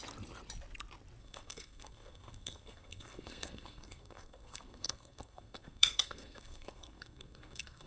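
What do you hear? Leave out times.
Two people chewing and biting into fried Mughlai paratha and crumbed chicken chop, with close-up wet mouth sounds, soft crunches and frequent small clicks.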